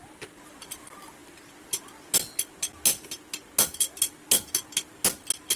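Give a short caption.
Hand-forging hammer blows ringing on steel at an anvil, driving a chisel or punch into a red-hot adze blank.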